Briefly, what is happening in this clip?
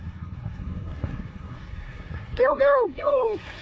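Mountain bike rolling fast down a rough gravel trail, with wind buffeting the action camera and the bike clattering over the stones.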